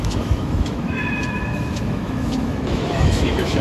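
Outdoor city street ambience: a low steady rumble with scattered footsteps and passers-by talking, which grows near the end. A brief high-pitched squeal lasts about a second, starting about a second in.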